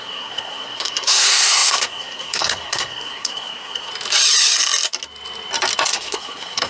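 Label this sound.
drill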